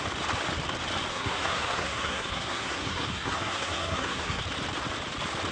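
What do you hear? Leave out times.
Steady rush of wind and rolling wheels on the rails from an open window of a moving passenger train, with wind buffeting the microphone.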